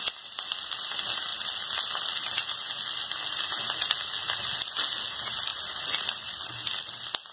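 Sliced onions sizzling in a little hot oil in a kadhai: a steady sizzle with many fine crackles.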